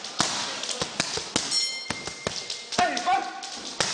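Boxing gloves smacking focus mitts in an irregular series of sharp punches. A short vocal cry comes about three seconds in.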